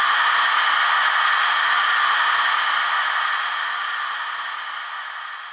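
A loud, steady hiss like static that swells in, holds, then slowly fades away.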